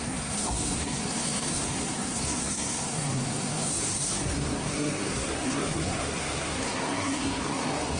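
High-pressure car-wash sprayer running steadily: the pump's constant hum under the hiss of water jetting onto a car body.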